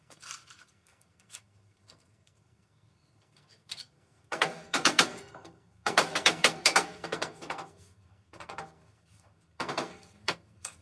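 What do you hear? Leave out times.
Bursts of rapid knocks and clatter as a timber frame is handled and fitted on a metal workbench.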